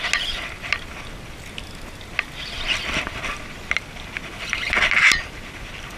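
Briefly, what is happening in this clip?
Fishing reel and rod handling noise.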